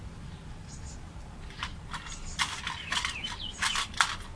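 Scratchy scraping and clicking of a plastic infrared-beam housing and its wire being handled against a brick wall, in a run of short scrapes from about two seconds in. A few bird chirps sound in the background.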